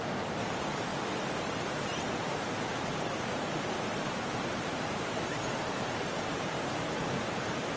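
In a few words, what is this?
flowing water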